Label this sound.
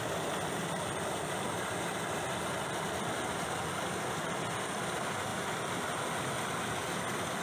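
waterfall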